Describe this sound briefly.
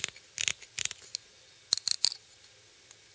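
A fingernail dragged across the ridged surface of a milled knife handle scale, giving several short passes of quick clicking. The clicks are the nail catching on the ridges between the cutter's passes, left because the milling machine is out of tram.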